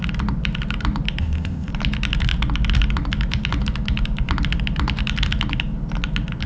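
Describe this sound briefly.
Continuous typing on a Mode65 custom mechanical keyboard with a copper plate, linear Creamsicle switches (Tangerine housings, Cream stems) and DSA-profile keycaps. A dense run of key clacks, broken by short pauses a few times.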